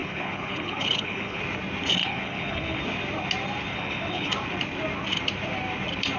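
Large steel tailor's shears cutting through a thin piece of fabric, a series of short, sharp snips at irregular spacing, roughly one a second. The sharpest snips come about two seconds in and near the end.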